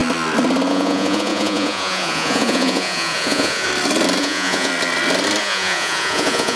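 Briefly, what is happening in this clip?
Dirt bike engine being revved by hand on the throttle, its pitch rising and falling in repeated quick revs.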